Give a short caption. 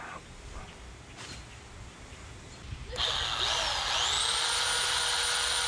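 Portland electric pole saw cutting a branch.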